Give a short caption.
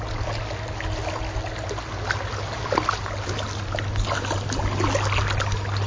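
River water flowing steadily, a continuous rushing noise with a low steady rumble beneath it.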